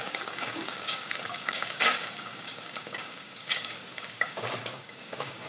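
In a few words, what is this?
deep frying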